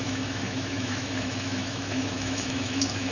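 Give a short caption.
Masala-coated chicken pieces simmering and sizzling in their juices in a nonstick kadai over a low flame while tongs turn them over, with a few light clicks of the tongs against the pan. A steady low hum runs underneath.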